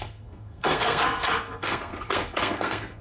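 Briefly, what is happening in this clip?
Small roof-rack parts (base clips and tower feet) being picked up and knocking against each other and the hardwood floor.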